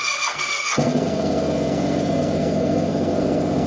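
Motorcycle starter motor cranking the engine in a steady rhythm, drawing the battery's voltage down, until the engine catches about a second in and settles into a steady idle.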